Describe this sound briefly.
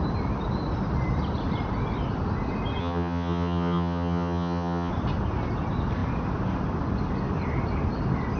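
Steady low outdoor rumble with small birds chirping now and then over it.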